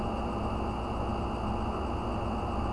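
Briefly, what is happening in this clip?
Steady fan whir with a few faint constant hum tones, unchanging throughout.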